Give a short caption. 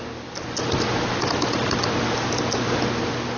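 Computer keyboard keys being typed.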